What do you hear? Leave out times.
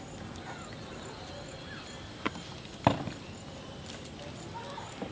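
Sharp clicks and a knock from handling bamboo fishing rods and tackle.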